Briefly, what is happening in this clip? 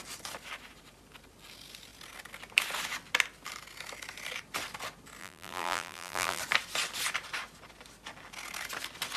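Paper rustling and crinkling as sheets and envelopes are handled and folded, in irregular soft strokes.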